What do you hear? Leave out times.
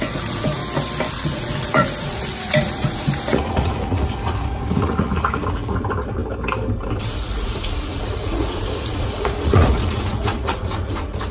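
Cooking in a kitchen: food sizzling in a pan on the stove, with scattered clinks and taps of utensils, pots and a cutting board.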